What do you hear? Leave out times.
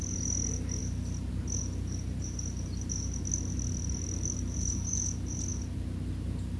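An insect trilling.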